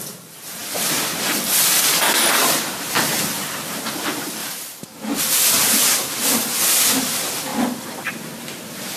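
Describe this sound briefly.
Straw bedding rustling in several bursts as a newborn foal and its mare shift in the stall.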